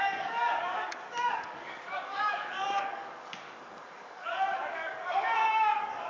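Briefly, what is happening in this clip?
Shouted voices during a soccer game, calling out in several separate bursts but too distant to make out, with a few short sharp knocks in between.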